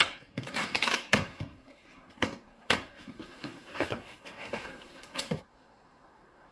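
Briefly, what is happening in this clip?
A cardboard shipping box being opened by hand: packing tape tearing and cardboard flaps scraping and rustling, with several sharp knocks.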